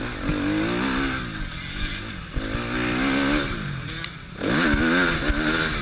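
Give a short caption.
Motocross bike engine heard from on board, revving hard and easing off again and again as the rider accelerates, shifts and brakes around the track.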